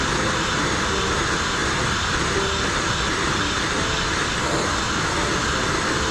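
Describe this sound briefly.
Sandblasting nozzle blasting abrasive onto the narrowboat's steel hull to strip its hard two-pack epoxy coating.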